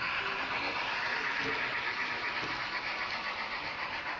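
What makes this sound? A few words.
model train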